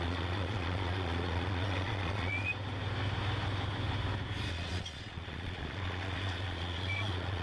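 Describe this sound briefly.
Fire engine's diesel engine running steadily at close range, a loud low hum.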